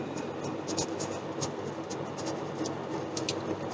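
A pen writing on notebook paper: faint scratching strokes with a few short, sharper ticks.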